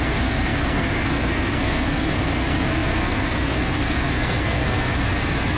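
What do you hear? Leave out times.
Large marine diesel engines running in a ferry's engine room.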